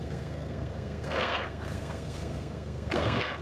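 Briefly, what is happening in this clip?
Loads of harvested coffee cherries being handled in bulk.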